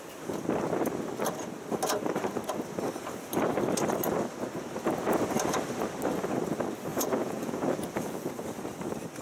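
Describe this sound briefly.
Hand work on a bus's air brake valve fittings.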